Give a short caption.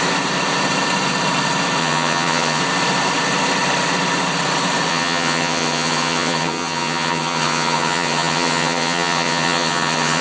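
Tractor engine running steadily while driving a rear-mounted, PTO-driven flail mower that is chopping pruned branches.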